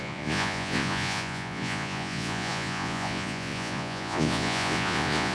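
Water sloshing and splashing around inflatable water-walking balls as people roll and tumble inside them on a shallow pool. There are a few louder splashes, the loudest about four and a half seconds in.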